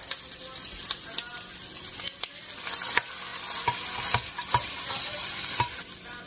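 A knife scraping and tapping against a hot nonstick frying pan as an omelet is pushed out onto a plate, a series of irregular clicks and scrapes over a steady sizzling hiss from the hot pan.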